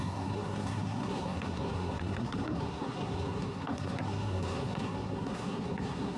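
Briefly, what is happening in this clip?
Shrimp and fried rice sizzling steadily in a nonstick skillet on a propane camp stove, with a wooden spatula clicking and scraping against the pan as it is stirred.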